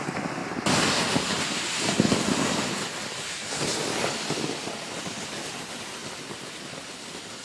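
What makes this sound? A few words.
sled on snow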